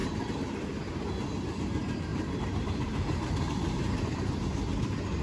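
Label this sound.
freight train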